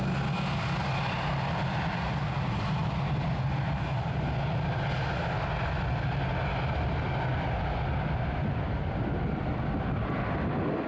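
Jet noise from an Airbus A320-214's two CFM56 turbofan engines at high power as the airliner rolls down the runway, most likely on its takeoff roll. The sound is a steady, loud rumble and hiss that grows duller in its upper range in the last few seconds as the jet moves away.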